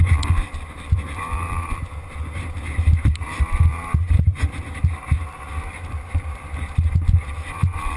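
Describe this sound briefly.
Small youth dirt bike engine running on a bumpy sand trail, its pitch rising and falling as the throttle is opened and backed off, with wind buffeting the microphone and knocks from the bumps.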